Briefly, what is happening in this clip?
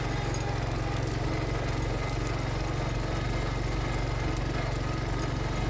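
1971 John Deere 140 H3 garden tractor's single-cylinder Kohler engine running steadily while the tractor pulls a Brinly sleeve-hitch moldboard plow through sod.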